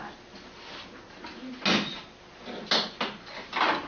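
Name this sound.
parts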